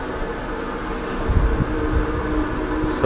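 Steady mechanical hum with several held tones, from a docked cruise ship's ventilation and machinery, heard on its open deck. A low rumble joins about halfway through.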